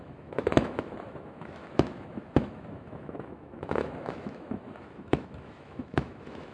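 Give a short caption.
Aerial fireworks going off.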